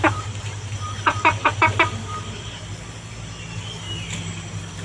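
Chicken clucking: two short clucks, then a quick run of five about a second later.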